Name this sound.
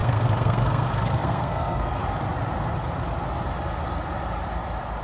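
train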